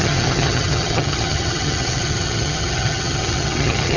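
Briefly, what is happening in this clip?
Tour bus engine running, with road noise, heard from inside the cabin as the bus moves slowly in traffic.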